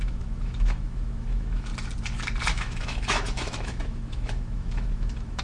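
Foil trading-card pack wrapper being torn open and crinkled in the hands, with a dense run of crackles about two to three and a half seconds in and scattered lighter crinkles around it.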